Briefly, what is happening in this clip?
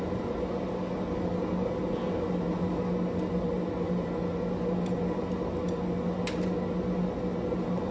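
Steady mechanical hum of glassblowing studio blowers.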